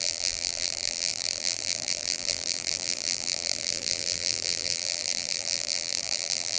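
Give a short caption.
Steady, high-pitched chirring of an insect chorus with a fast, even pulse.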